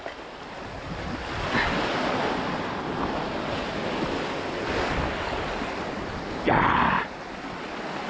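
Sea waves washing against rocks, a steady rushing swell that builds about a second in, with wind buffeting the microphone. A short, louder rush about six and a half seconds in.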